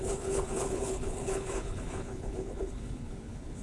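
Chalk drawing a long line on a chalkboard: a scratchy stroke with a steady low tone in it, lasting nearly three seconds before it stops.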